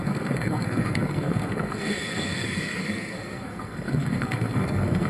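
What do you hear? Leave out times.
A scuba diver's regulator breathing underwater.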